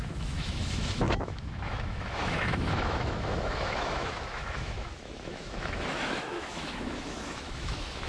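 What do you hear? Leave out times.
Wind rumbling on a GoPro microphone while skiing downhill, with skis hissing and scraping over packed snow in repeated surges through the turns.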